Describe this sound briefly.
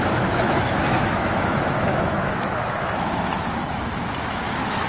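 Steady road traffic noise as cars and SUVs pass close by: engines and tyres on asphalt.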